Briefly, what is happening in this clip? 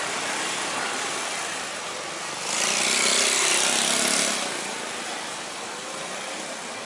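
Busy street traffic noise.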